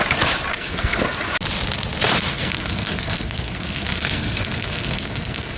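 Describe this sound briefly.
Fire of dry twigs and leaves crackling as it burns, full of sharp snaps and pops.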